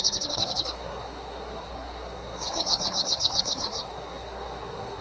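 A small songbird singing a rapid, high trill of quick down-slurred notes. The trill ends about a second in, and a second trill follows midway and lasts about a second and a half, over a faint steady background hiss.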